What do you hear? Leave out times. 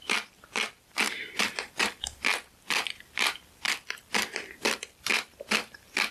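Close-miked mouth chewing fish roe.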